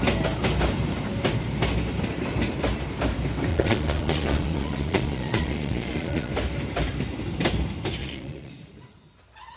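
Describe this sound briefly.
Passenger train coaches rolling across a concrete rail bridge, wheels clattering over the rail joints.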